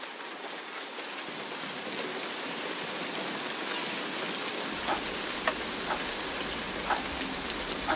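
Steady rain falling, an even hiss, with a few louder single drops landing close by in the second half; it cuts off suddenly near the end.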